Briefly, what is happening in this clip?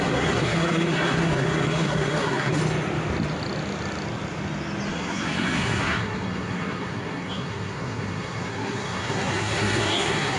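Road traffic: a steady engine hum close by, with vehicles passing and swelling up several times.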